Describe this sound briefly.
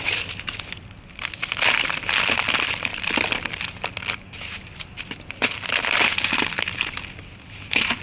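Hands crushing and crumbling molded blocks of dry red brick sand, a gritty crunching that comes in irregular bouts as the crumbs fall back onto the pile.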